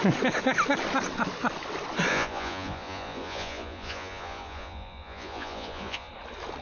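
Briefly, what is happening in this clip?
Legs wading and splashing through a shallow river.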